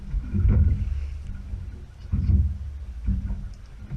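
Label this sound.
boat hull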